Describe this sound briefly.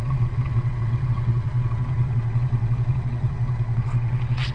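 1992 Ford Mustang LX 5.0's stock V8 idling steadily with a low, even exhaust note.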